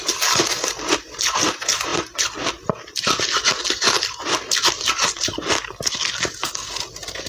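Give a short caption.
Close-miked crunching and chewing of refrozen soft ice dusted with matcha powder: a dense, irregular crackle of ice breaking between the teeth.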